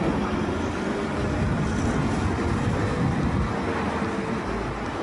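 Caterpillar 992G wheel loader's diesel engine running under load as it tips a bucketload of dark earth into a dump truck, the material pouring out of the bucket. The sound is a steady, dense rumble.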